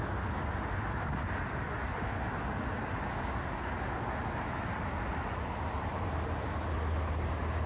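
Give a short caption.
Steady outdoor roar of distant jet airliner engines mixed with road traffic.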